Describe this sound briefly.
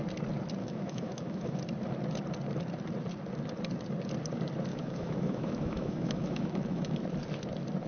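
Wood fire burning in a fireplace, crackling steadily with many sharp pops scattered throughout.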